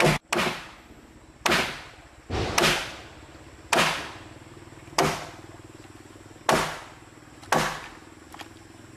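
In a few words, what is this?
wood chopping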